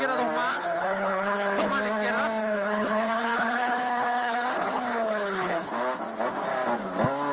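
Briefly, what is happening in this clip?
Rally car engine heard from inside the cabin while driven hard on a gravel stage. It is held at steady high revs for long stretches, and the revs drop and climb again several times as the driver lifts and changes gear for corners.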